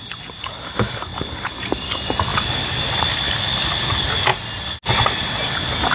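Small scattered clicks and rustles of hands at plastic food containers and a plastic water bottle during an outdoor meal, over a steady high insect drone.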